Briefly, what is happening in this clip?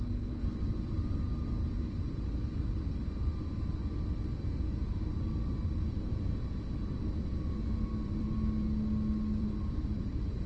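BLS MUTZ RABe 515 double-deck electric multiple unit running along the line, heard from the driver's cab: a steady rumble of wheels on rail with a faint whine from the electric traction drive, slowly sinking in pitch.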